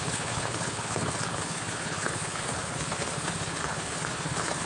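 Steady rain falling, an even hiss with individual drops landing as sharp ticks about two a second.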